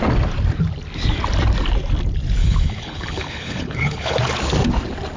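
Small boat at sea: wind on the microphone and water washing against the hull, a steady low rumble.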